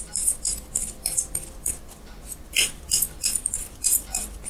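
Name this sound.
playing cards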